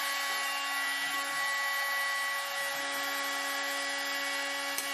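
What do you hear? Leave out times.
CNC router spindle with an end mill cutting a shallow square pocket in MDF, a steady high spindle whine over the cutting noise.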